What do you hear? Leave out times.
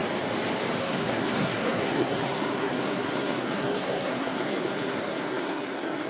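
Guadalajara light-rail train pulling out of an underground station and running off into the tunnel.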